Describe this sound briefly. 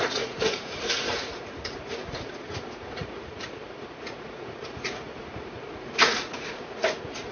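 Irregular crinkling and light taps as a wet painted canvas is tilted and shifted on crumpled aluminium foil.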